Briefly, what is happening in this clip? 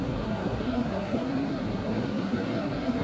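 Steady running noise from inside a moving vehicle, with a constant low hum and no distinct events.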